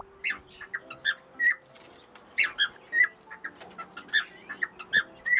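Male cockatiel's mating call: a run of short whistled chirps, many sliding up or down in pitch, coming in quick clusters with brief gaps between them.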